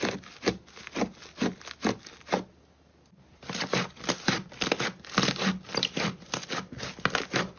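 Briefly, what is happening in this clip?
Hands squeezing and kneading thick slime, which gives off rapid wet crackling and popping as air pockets burst.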